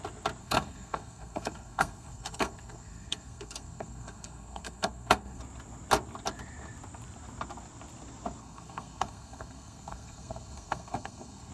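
Screwdriver turning a screw into the sheet-metal control panel to fasten the new run capacitor's mounting bracket: scattered sharp metallic clicks and ticks, over a steady low background rumble.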